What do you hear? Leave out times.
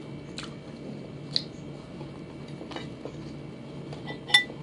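Light scattered clicks of fingers and food against a ceramic plate while eating rice by hand.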